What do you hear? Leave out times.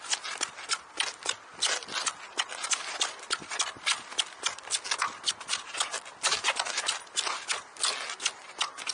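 Parts of a flatland BMX bike clicking and knocking as it is ridden through tricks.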